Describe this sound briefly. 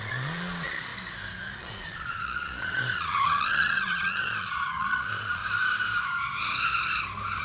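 Mercedes-AMG GT R doing donuts: its rear tyres squeal in a long, wavering screech while the twin-turbo V8 revs up and down.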